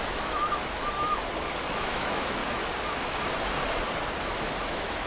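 Ocean surf washing steadily onto a sandy beach, an even hiss of breaking water. About half a second in, a faint short wavering bird call sounds over it.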